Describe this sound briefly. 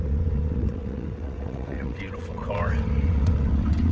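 A Porsche 911 Targa 4 GTS's twin-turbo flat-six idles steadily while the electric Targa roof mechanism runs through its cycle.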